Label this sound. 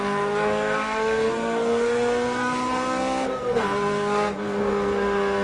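car engine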